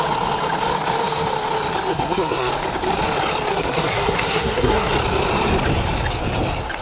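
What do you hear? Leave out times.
Sur-Ron electric dirt bike on the move: a steady motor whine that wavers slightly in pitch over a loud rushing noise.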